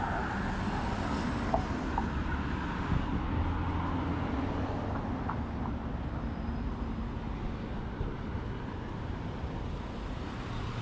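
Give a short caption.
Steady city street traffic: cars and other vehicles running past.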